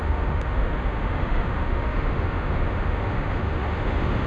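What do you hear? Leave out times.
Bombardier TVR guided rubber-tyred tram running along the street, mixed with road traffic.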